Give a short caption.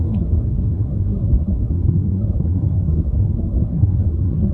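Car driving along a road: a steady low rumble of engine and tyres, with a faint hum that slowly shifts in pitch.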